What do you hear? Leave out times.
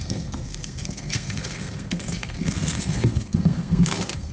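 A small blade cutting into a bar of dry soap scored in a fine grid, shaving off tiny cubes with a crisp, crackly scraping.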